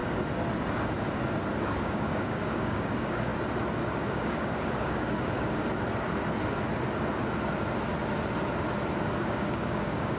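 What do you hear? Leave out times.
Heavy construction machinery running.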